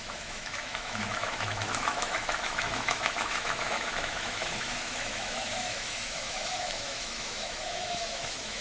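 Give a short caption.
A pumpkin kachuri deep-frying in hot oil in a kadai.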